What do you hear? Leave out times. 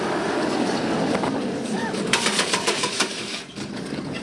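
Kumba steel roller coaster train running fast along its track: a steady loud roar of wheels on rail and wind on the microphone, with riders yelling now and then.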